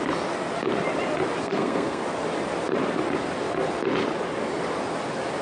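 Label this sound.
fireworks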